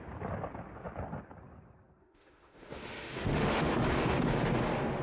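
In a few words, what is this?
race car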